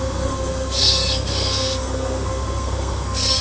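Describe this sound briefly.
A bird calling.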